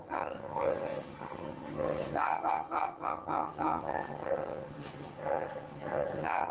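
Small shelter dogs barking and yipping in stacked stainless-steel kennels, short barks following one another over and over. The barking belongs to the fearful, stressed state these dogs are in, which the shelter staff had dismissed as "fine".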